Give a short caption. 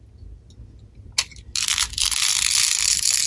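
Clicks and taps of clear plastic slime trays being handled, with soft squishes as slime and clay are pressed out into a glass bowl.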